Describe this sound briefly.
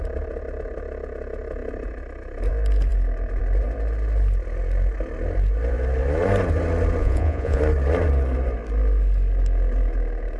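KTM 250 SX two-stroke dirt bike engine running as the bike is ridden.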